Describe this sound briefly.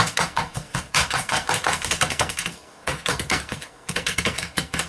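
Two spatulas chopping and scraping ice cream mix on the frozen metal plate of a rolled-ice-cream maker.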